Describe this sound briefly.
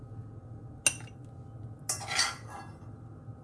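Thick chocolate cake batter being scraped out of a stainless steel bowl into small glass yogurt jars: a series of short metal scrapes and clinks against metal and glass.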